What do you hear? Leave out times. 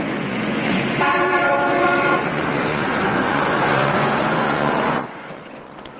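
Heavy street traffic noise swelling as vehicles pass.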